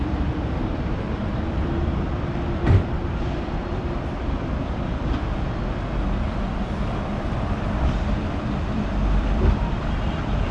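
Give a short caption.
Steady rumble of city street traffic.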